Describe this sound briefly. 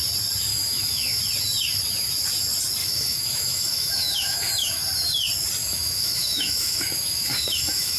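Outdoor ambience.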